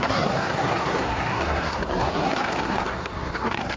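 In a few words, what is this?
skateboard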